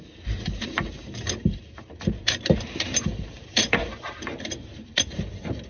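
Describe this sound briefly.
Irregular clicks, taps and rubbing as hands work the faucet's hoses and mounting nut under a kitchen sink.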